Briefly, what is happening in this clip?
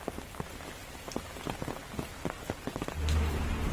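Steady rain falling and pattering, with many small drops and a low steady hum underneath.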